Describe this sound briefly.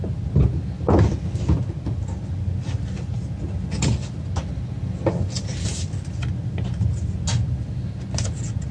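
Cardboard packaging and its contents being handled: a few sharp knocks and taps.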